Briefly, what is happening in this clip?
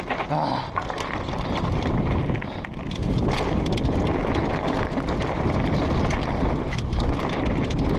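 Downhill mountain bike ridden fast over a rough dirt trail: wind buffets the microphone while the tyres rumble over dirt and stones and the bike rattles and knocks with many sharp clicks over the bumps.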